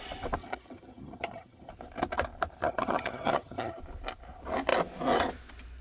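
Scattered clicks and scraping of small parts and tools being handled while the dome-light fitting is screwed back into the headliner, busiest in the second half.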